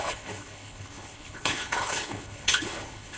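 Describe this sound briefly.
Metal ladle stirring chicken and yogurt masala in a metal cooking pot, scraping and clinking against the pot's sides in irregular strokes with a brief metallic ring, over a low steady sizzle of the cooking mixture.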